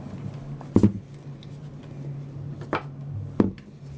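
Scissors cutting through the cloth neck of a baby doll to take the head off: three sharp snips, the loudest about a second in and two more around three and three and a half seconds in, over a low steady hum.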